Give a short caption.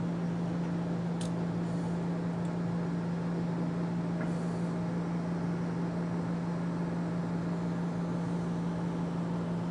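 Steady low hum with a hiss over it, unchanging throughout: background machine or electrical noise.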